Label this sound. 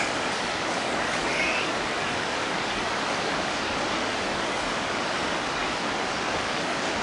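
cock-of-the-rock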